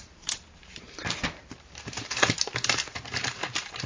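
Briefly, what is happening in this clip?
Plastic packaging crinkling and rustling in irregular bursts as a plastic mailer bag and the clear plastic sleeves of paper pads and sticker packs are handled.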